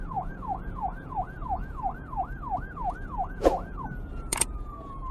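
Siren in a fast yelp, sweeping down about three times a second over a steady low rumble. About three and a half seconds in there is a short whoosh, and the yelp gives way to a single slowly falling tone. Two sharp clicks come near the end.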